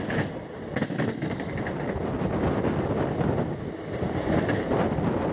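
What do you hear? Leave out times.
Passenger train coach running along the track: a steady rumble of wheels on rails.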